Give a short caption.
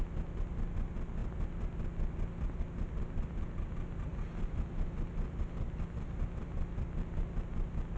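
Room tone: a steady low rumble with no voices.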